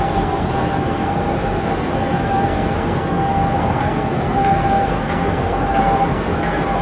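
Large container ship passing close by: a steady low mechanical rumble with a constant mid-pitched hum running through it, from its engines and machinery.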